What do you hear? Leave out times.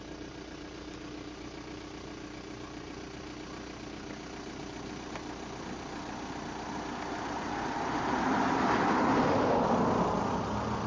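Motorcycles passing on the road over a steady engine hum.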